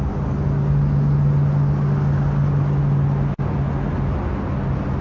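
A steady low mechanical hum over a rushing noise, broken by a brief dropout about three and a half seconds in.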